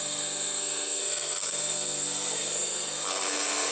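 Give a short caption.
Steady chorus of singing insects, heard as two continuous high-pitched trilling tones.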